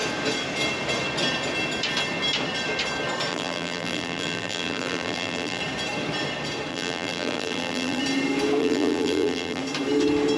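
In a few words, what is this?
train horn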